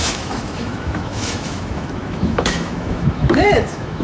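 A few brief rustles and one sharp click, then a person's short exclamations near the end.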